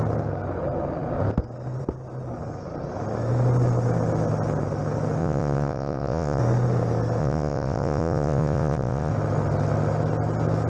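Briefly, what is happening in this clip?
Petrol strimmer engine running at high throttle while its line cuts a lawn edge along a path.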